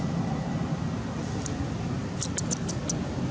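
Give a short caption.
Steady low rumbling outdoor background noise.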